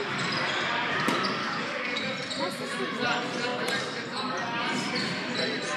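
Echoing ambience of a large indoor training hall: indistinct voices and occasional ball thuds, with one sharp knock about a second in.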